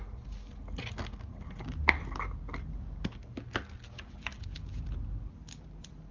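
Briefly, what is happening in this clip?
Scattered clicks, taps and short scrapes of acrylic nail supplies being handled, such as powder jars and a plastic nail tip.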